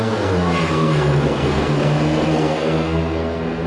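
A pack of four speedway bikes, 500cc single-cylinder methanol-burning engines, racing flat out from the start into the first bend. The engine note dips briefly about half a second in, then holds steady and loud.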